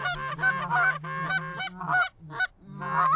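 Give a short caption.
Rapid, overlapping goose honks and clucks, loud and close, over a low steady drone.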